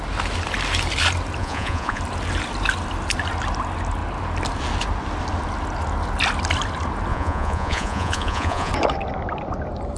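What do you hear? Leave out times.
Bare legs wading through shallow lake water, splashing and sloshing with many small splashes and clicks over a steady low rumble.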